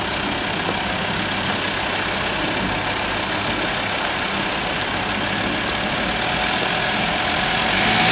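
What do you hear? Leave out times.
Volkswagen Transporter ambulance's engine running at idle.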